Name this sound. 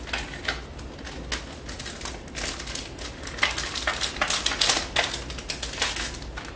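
plastic packaging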